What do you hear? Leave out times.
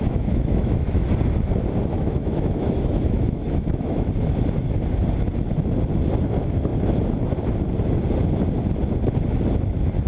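Steady wind rumble on the microphone of a camera mounted on a moving motorcycle, with road and riding noise beneath, unchanging throughout.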